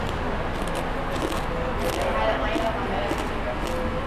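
A person chewing a crisp fried chip close to the microphone, with a few sharp crunches spread through the chewing, over a faint murmur of voices.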